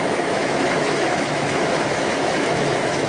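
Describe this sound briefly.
Steady rain falling, a dense, even hiss that holds the same level throughout.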